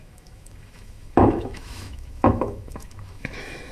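Two light knocks of a glass being handled on a tabletop, about one and a half seconds in and again a second later, then a fainter tap, during a whiskey tasting.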